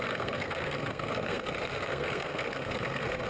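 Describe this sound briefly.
Mini Sprint race car's engine running hard at racing speed, heard from an onboard camera as a loud, steady, dense noise.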